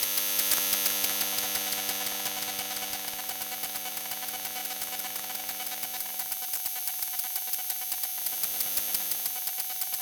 Sound effects > Objects / House appliances
Electromagnetic Field Recording of HP laptop
Electromagnetic field recording of a HP laptop by using a pickup coil and a Zoom h1n. Electromagnetic Field Capture: Electrovision Telephone Pickup Coil AR71814 Audio Recorder: Zoom H1essential